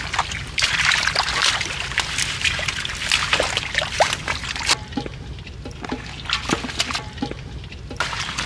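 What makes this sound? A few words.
water splashing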